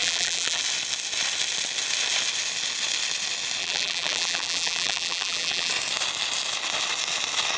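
Stick (MMA) welding arc burning steadily as a coated electrode lays a bead on a metal sheet, a dense continuous crackle and hiss.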